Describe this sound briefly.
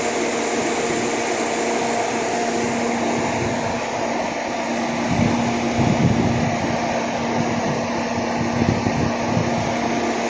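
Toyota Corolla 4A-FE four-cylinder engine running at a raised idle with the air conditioning on, under a steady whir with a constant hum.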